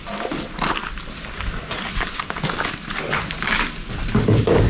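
Irregular rustling and light clicks, with a louder knock near the end.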